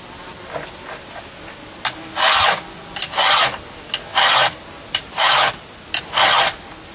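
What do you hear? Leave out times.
A hand file rasping across a chainsaw chain's cutting teeth, sharpening the chain.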